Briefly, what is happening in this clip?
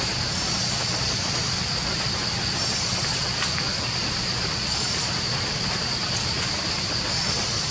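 Steady high-pitched drone of insects in the forest.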